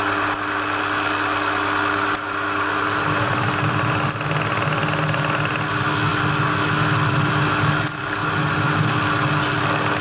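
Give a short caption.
JMD-1 benchtop milling machine running steadily as a 4 mm end mill cuts a pentagonal pocket into a duralumin ball.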